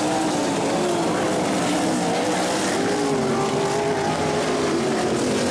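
Several race car engines running at once, their pitches wavering up and down over each other.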